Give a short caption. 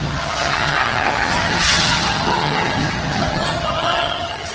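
Ice hockey play in an indoor rink: sharp knocks of stick, puck and boards.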